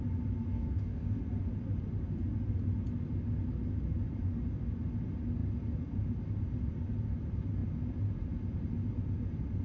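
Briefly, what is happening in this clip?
Steady cabin noise inside an Airbus A380 in the climb after takeoff: a deep, even rumble of engines and airflow heard by the window.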